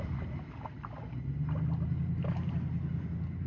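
A low, steady engine-like hum that grows louder, with brief splashing on the river's surface near the start.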